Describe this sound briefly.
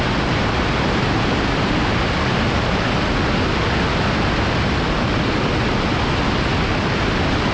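Loud, steady rush of airflow on the microphone of a microlight in flight, an unbroken hiss with no clear engine note standing out above it.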